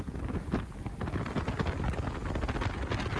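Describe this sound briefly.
Wind buffeting the microphone aboard a moving boat, over the steady noise of the boat running through the water.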